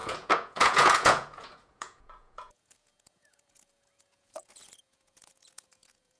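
Crackling and rustling of a clear plastic blister tray as toy parts are pulled out of it, loudest about half a second in, followed by scattered small clicks and taps of hard plastic toy pieces being handled and fitted together.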